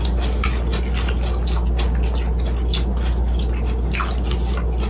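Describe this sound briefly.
People eating with chopsticks: chewing, with many small scattered clicks and taps of chopsticks against bowls, over a steady low hum.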